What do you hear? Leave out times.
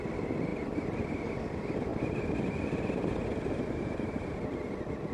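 Motorcycle engine running under wind rush on a helmet-mounted camera, the engine note rising and falling with the throttle.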